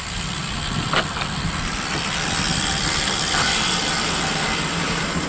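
Carbon road bike rolling along a paved path: a steady rumble of tyres and rushing air, with a couple of faint clicks.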